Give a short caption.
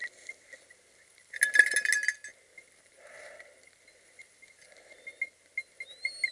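Small bell on a hunting hound's collar jingling in irregular shakes as the dogs tug at a freshly caught hare.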